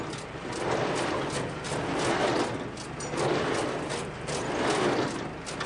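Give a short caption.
New Holland small square baler running off the tractor's PTO.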